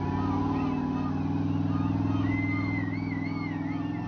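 Engines of rock-crawling rigs running hard under load as they climb a steep rock crack, a steady engine note that swells slightly midway. Voices call out faintly over it.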